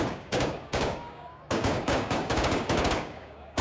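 Bursts of automatic gunfire fired into the air, rapid evenly spaced shots: two short bursts in the first second, a longer burst in the middle, and another starting near the end.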